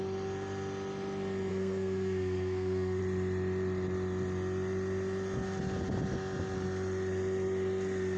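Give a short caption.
Outboard motor of a small fishing boat running at a steady, constant speed.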